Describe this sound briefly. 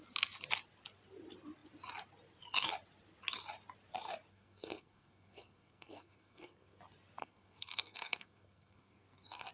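A person biting into and chewing crunchy food: irregular crisp crunches, clustered in bouts with short pauses, and a few louder bites among them.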